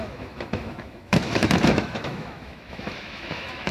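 Aerial firework shells bursting overhead, through a mobile phone's microphone. A sudden bang comes about a second in and a quick run of bangs near the end, each trailing off into crackling.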